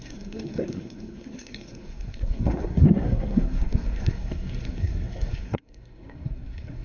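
Underwater water noise of a diver moving, heard through the camera housing: a steady swirling and bubbling that grows louder about two and a half seconds in. It drops out briefly about five and a half seconds in, then resumes.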